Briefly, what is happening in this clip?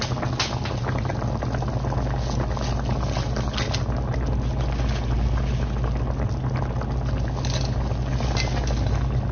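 Tomato broth boiling in a pot on the stove, a steady bubbling.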